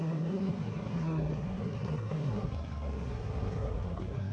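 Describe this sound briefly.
Off-road vehicle engine running steadily under way.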